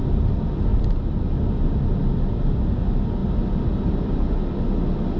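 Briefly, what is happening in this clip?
Steady road and engine noise of a car cruising at highway speed, heard from inside the car: an even low rumble with tyre hiss.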